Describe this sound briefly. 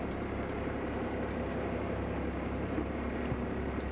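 Small passenger ferry's engine running with a steady low drone, heard from inside the cabin.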